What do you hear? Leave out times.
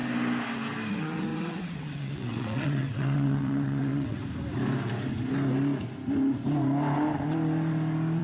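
Rally car engines revving hard through a tight bend and accelerating away, one car after another, the pitch climbing and dropping back repeatedly with gear changes and lifts off the throttle.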